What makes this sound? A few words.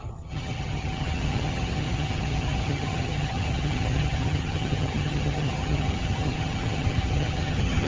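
wind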